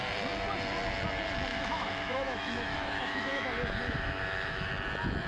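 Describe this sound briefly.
Classic racing motorcycles running on the circuit: a steady drone of engines heard from trackside, under a low rumble.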